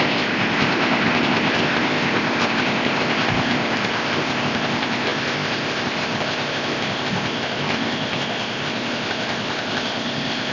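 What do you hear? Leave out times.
Model freight train rolling past on its track: a steady rolling rattle of small metal wheels on the rails, with faint light clicks.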